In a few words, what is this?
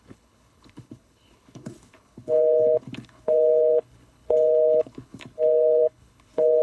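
busy signal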